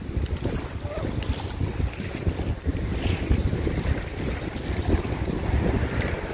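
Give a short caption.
Wind buffeting the microphone in a steady, fluttering rush, with faint waves lapping under it.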